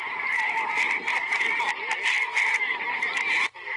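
Many birds calling over one another in a dense, continuous chatter of short wavy calls, with sharp clicks scattered through it; the sound drops out briefly near the end.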